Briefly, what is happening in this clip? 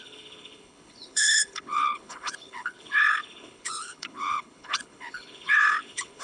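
Eurasian bullfinch singing: a rambling run of short, irregularly spaced creaky notes, likened to creaking metal, mixed with brief whistles and a few gliding notes.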